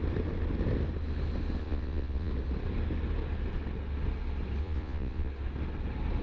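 Steady wind rush on a helmet-mounted camera's microphone, with a Triumph Tiger 1200 motorcycle's three-cylinder engine running at an even cruise underneath, on a wet road.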